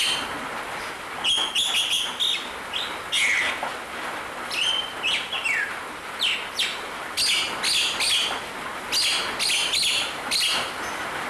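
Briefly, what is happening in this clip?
Javan myna (jalak kebo) singing in clusters of quick, sharp, chattering notes with short pauses between them, over a steady hiss of rain sound.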